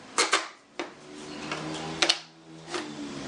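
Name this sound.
power drill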